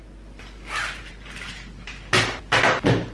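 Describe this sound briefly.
Books, an apple, a pencil case and a mug being set down on a wooden tabletop: a run of knocks and thuds.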